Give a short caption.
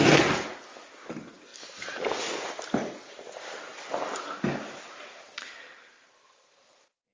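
Clunks, knocks and scraping from a wooden door with a round knob being handled and swung, in a small concrete-walled room.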